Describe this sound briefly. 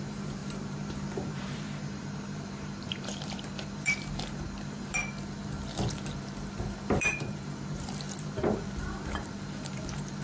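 Metal wire whisk clinking and scraping against a glass mixing bowl as flour, egg and water are stirred into batter.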